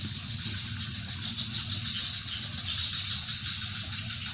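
A steady chorus of night insects, crickets chirping without pause, with a low steady rumble beneath.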